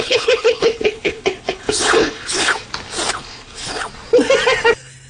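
A person laughing in a quick run of short repeated bursts that breaks off about four and a half seconds in.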